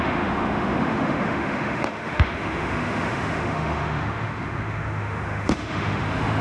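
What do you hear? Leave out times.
Fireworks display.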